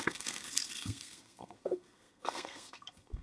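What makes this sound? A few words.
packaging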